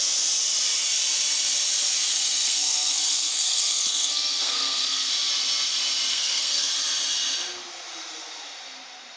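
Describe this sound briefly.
A handheld power tool running loud and high.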